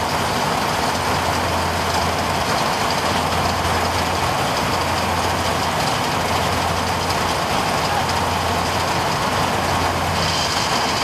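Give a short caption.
Crop Star NSG 930 combine harvester running steadily, a constant low engine hum under dense machinery noise, as its unloading auger pours harvested paddy rice into a tractor trolley.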